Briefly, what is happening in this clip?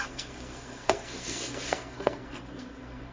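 Steady low hum inside a moving cable-car gondola, with a few light clicks and knocks.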